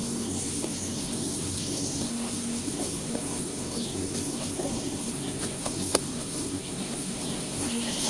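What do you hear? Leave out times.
Outdoor field ambience: a steady background hush with faint bird chirps now and then and a few light ticks.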